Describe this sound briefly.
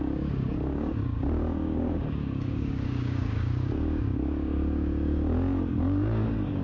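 Honda CRF250F's single-cylinder four-stroke engine under riding load, its pitch rising and falling over and over as the rider works the throttle and shifts through the gears.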